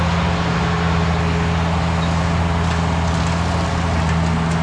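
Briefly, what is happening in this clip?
Bobcat 873 skid steer's diesel engine running steadily, driving a quick-attach EZ Mow 72-inch brush cutter as it mows grass and undergrowth. A steady drone at an even level, with a few faint ticks from the cutting.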